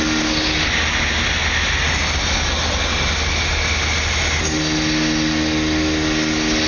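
CNC machining center's spindle turning a carbide multi-form thread mill at about 4,800 rpm, cutting M12 threads into a cast iron tombstone: loud, continuous machining noise. A steady pitched hum drops out about half a second in and returns about four and a half seconds in.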